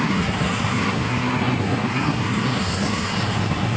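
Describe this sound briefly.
Steady din of heavy highway traffic mixed with the low drone of diesel freight locomotives moving slowly past.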